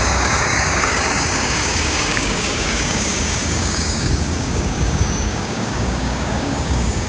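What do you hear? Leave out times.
Fountain jets spraying and splashing down into the basin: a steady rushing hiss, under a low hum of street traffic.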